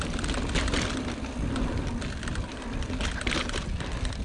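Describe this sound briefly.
Mountain bike rolling along a dirt singletrack: tyres on the dirt and the bike rattling over the trail with dense, rapid clicks and clatter, over a steady low wind rumble on the microphone.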